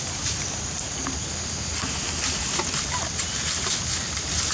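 Forest ambience: a steady high insect hiss, with scattered small clicks and ticks from close by.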